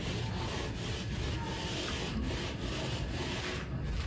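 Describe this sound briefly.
Handheld whiteboard eraser wiping a whiteboard.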